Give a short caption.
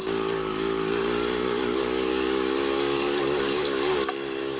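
1975 Yamaha DT250B's air-cooled two-stroke single-cylinder engine running under load while the bike is ridden along a dirt trail, its pitch rising and falling with the throttle.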